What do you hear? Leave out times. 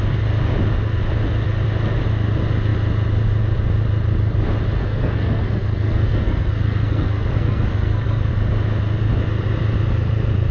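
Honda Rebel 500's parallel-twin engine running steadily as the motorcycle is ridden slowly downhill, a constant low hum with no revving.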